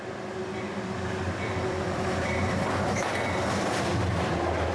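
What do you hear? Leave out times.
Express passenger train led by a P32AC-DM diesel locomotive passing through at track speed.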